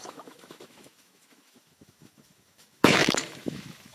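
A large firecracker exploding with one sharp, loud bang about three seconds in, after a few faint crackles, bursting the plastic soda bottle beside it. The bang fades over about a second with small crackles after it.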